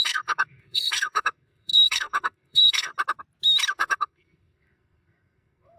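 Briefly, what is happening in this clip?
Grey francolin (teetar) calling.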